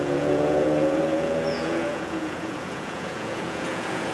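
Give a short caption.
Road traffic at a street junction: a steady hum of passing cars.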